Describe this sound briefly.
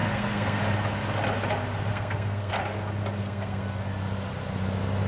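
Heavy diesel earthmoving machinery running steadily at work, a constant low engine drone, with a few short knocks and clanks from the machines.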